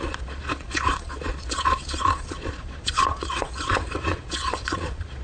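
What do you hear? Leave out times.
Freezer frost ice being bitten and chewed close up: a continuous run of crisp, irregular crunches.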